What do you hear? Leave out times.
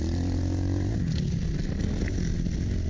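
Motocross dirt bike engine heard from on board, its revs rising and falling over and over as the rider throttles and shifts around the track, with a steady rush of wind noise over it.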